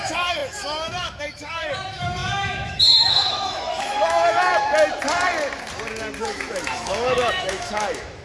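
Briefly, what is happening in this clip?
A basketball dribbled and bouncing on a gym's hardwood floor during play.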